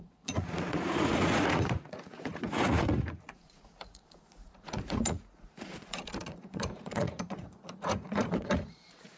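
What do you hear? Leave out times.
A utility sled's steel tow bar being fitted onto a snowmobile's rear hitch.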